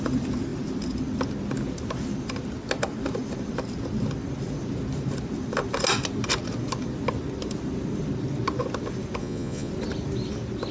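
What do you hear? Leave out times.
Gloved hands working a motorcycle's rear drive chain and master-link clip at the sprocket: a few sharp metallic clicks.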